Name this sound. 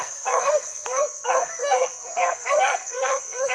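dog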